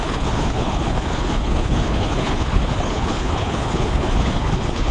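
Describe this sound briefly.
Ocean surf breaking along a beach: a steady, unbroken rushing wash, with wind rumbling on the microphone.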